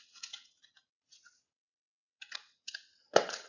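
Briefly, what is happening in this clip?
Plastic zip-lock bag crinkling as it is squeezed and white foam is pushed out of it into a glass dish.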